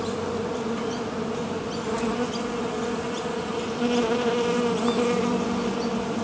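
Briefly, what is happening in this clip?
Honeybees buzzing in a steady droning hum, swelling louder a few times.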